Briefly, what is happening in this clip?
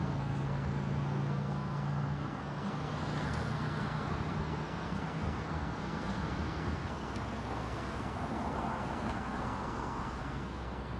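Stop-and-go road traffic of cars and pickup trucks, engines running as they creep forward and pull away.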